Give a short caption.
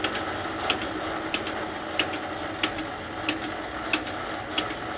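Level-crossing barrier drive lifting the booms.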